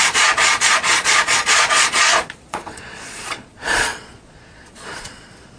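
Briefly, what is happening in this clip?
Hand sanding of a filler wing fillet on a balsa model airplane with a sanding block.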